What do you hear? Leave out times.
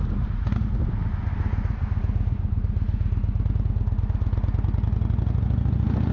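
Motorcycle engine running as the bike pulls away and rides along the road, a steady low engine note with a few sharp knocks along the way.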